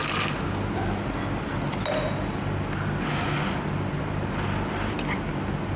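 Water splashing in a plastic bucket as ice cubes are dropped in, with a sharp knock about one and a half seconds in and softer splashes after, over a steady low hum.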